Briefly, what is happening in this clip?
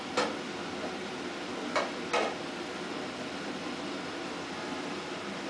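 Kitchen range hood exhaust fan and a high gas burner running with a steady rushing noise.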